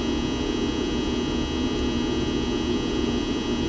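Steady background hum with a faint hiss, unchanging throughout, with no other sound standing out.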